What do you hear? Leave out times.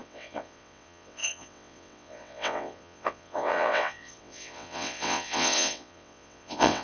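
Scattered sharp metallic clinks and knocks of hand tools and cutting-torch gear being handled and put away.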